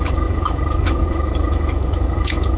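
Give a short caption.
Fingers squishing and mixing rice into fish curry gravy on a plate, with scattered wet, sticky clicks and mouth sounds of eating.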